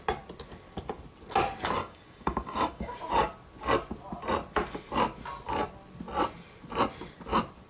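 Handheld crank-type can opener cutting around a tin can lid, a short rasping click with each turn of the key, somewhat under two a second.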